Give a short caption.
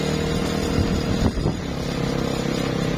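Motor scooter engine running at a steady speed on the move.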